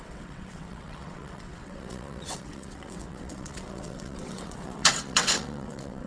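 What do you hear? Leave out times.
A beagle moving about on a chain leash: light ticks and rattles.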